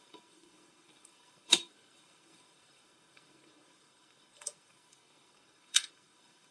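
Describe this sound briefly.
A few short, sharp clicks of a screwdriver and small screws being worked on a Singer 192K sewing machine's stitch length regulator plate.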